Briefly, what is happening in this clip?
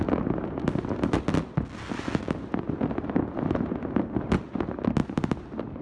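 Many fireworks going off at once around the neighbourhood.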